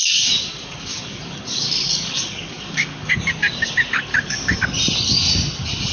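Caged birds calling: a harsh call at the very start, a run of about a dozen quick high chirps from about three to five seconds in, and more harsh calling near the end.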